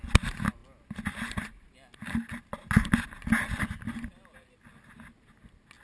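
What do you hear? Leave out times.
Sculling boat on choppy water: irregular knocks and splashes from the hull and oars, with indistinct voices of the crew.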